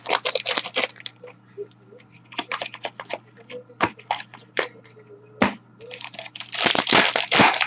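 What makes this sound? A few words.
card pack wrapper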